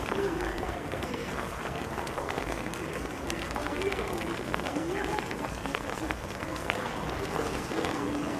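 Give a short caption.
Wet city street ambience: footsteps on rain-soaked paving, passers-by talking in the background, and a steady hiss of rain and wet surfaces.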